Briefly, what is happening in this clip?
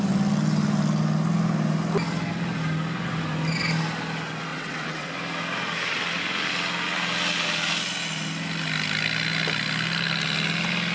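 Off-road vehicle engines running and revving.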